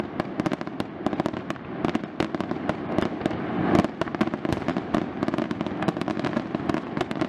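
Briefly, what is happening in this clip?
Aerial fireworks display in a rapid, unbroken barrage of shell bursts and crackling stars.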